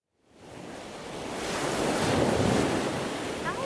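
A loud rushing noise, even across low and high pitches, like surf or wind. It fades in about half a second in, swells to its loudest about halfway through and cuts off suddenly at the end.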